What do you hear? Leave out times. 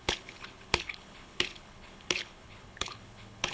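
Keys of a computer keyboard being tapped.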